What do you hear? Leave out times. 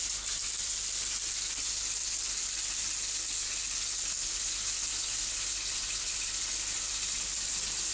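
Bathroom sink mixer tap running a thin stream of water steadily into the basin, an even hiss.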